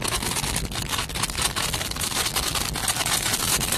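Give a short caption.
Live rock band playing loudly in an arena, picked up by a phone microphone so overloaded that it comes out as a harsh, grinding noise over a pounding beat.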